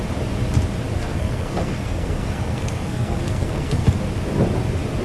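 A few scattered keystrokes on a computer keyboard, over a steady low hum of room noise.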